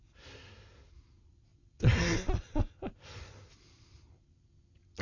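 A man breathing audibly into a close microphone, with soft hissing breaths and a loud voiced sigh about one and a half seconds in, and another voiced sound near the end.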